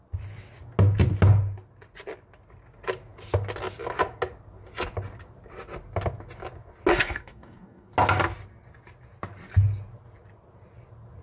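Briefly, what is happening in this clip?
Handling noise from unboxing a power bank: irregular knocks, taps and clicks as the power bank and cardboard box are handled and set down, with paper rustling from the instruction card and leaflet.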